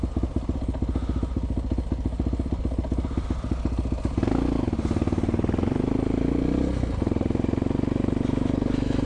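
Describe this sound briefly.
Honda XR250 Tornado's single-cylinder engine running through a Belparts Classic aftermarket exhaust while riding at low speed.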